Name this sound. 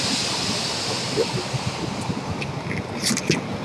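handling noise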